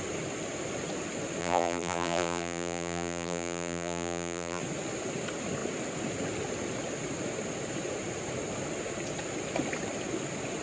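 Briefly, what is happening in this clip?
Steady rushing of a shallow trout river flowing over rocks and riffles.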